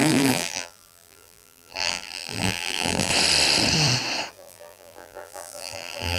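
A woman snoring in deep sleep: loud snores on each breath with pauses between, one ending just under a second in, a long one from about two seconds in, and another starting about six seconds in.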